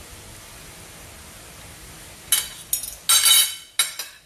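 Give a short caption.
Kitchen utensils clattering and clinking against dishes.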